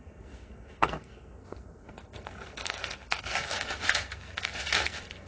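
Plastic and foil ration packaging crinkling and rustling as packets are handled, with a single sharp knock about half a second in.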